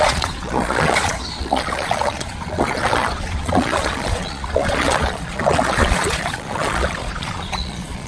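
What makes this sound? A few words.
wading footsteps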